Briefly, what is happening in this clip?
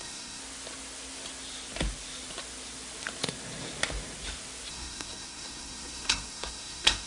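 Scattered faint clicks and taps of stiff, glossy Panini Prizm baseball cards being flipped through and handled.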